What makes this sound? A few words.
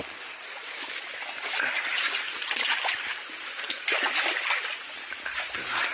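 wading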